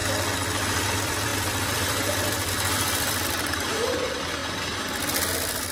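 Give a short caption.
Metal lathe running, turning a steel part under the cutting tool: a steady machine hum with the dense noise of metal cutting.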